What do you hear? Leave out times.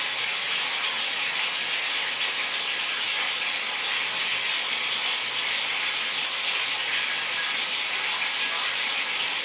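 Water running steadily from a tap, a constant hiss, with hair being rinsed under it.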